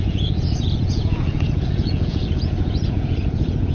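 A steady low rumble with a few short, high bird chirps over it.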